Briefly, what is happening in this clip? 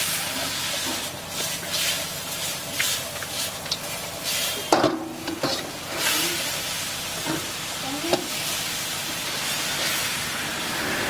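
Chicken stir-frying in a large wok: a steady sizzle, with the metal ladle scraping and now and then clanking sharply against the pan as the food is tossed.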